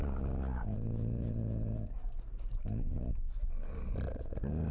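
A dog growling while eating: a series of low, drawn-out growls about a second each with short breaks between them, with a few sharp clicks near the middle.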